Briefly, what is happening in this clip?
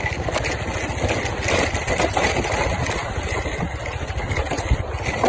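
SYM Woo 115 scooter's small single-cylinder engine running steadily as it is ridden along a dirt trail.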